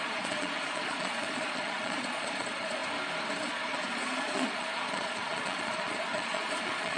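Homemade wood lathe running steadily while a hand chisel is held against the spinning wooden stair baluster, shaving the wood: an even, continuous cutting noise over the machine's steady hum.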